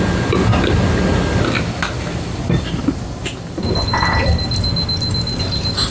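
Restaurant kitchen room noise with a few light clinks of crockery on the tray and a thin steady high tone underneath.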